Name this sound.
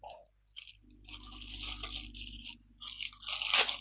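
plastic bag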